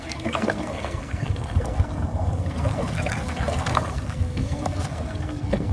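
Water splashing and trickling as a wading fisherman pushes a small hand net on a stick through shallow creek water along a wall net, scooping for small prawns. The splashes come irregularly and fast.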